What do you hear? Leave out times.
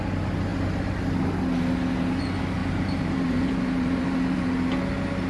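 Komatsu PC200-8 excavator's six-cylinder diesel engine running steadily under load while the boom and arm are worked.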